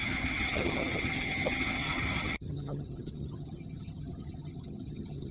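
A steady hum with a high whine, like a small electric motor running, cuts off abruptly about two and a half seconds in. After it there is quieter room sound with a few sharp, light clicks.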